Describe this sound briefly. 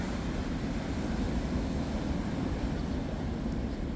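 Rough winter surf breaking and washing up a sandy beach in a steady, continuous rush, with wind rumbling on the microphone.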